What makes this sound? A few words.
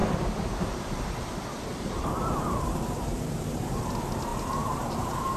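thunderstorm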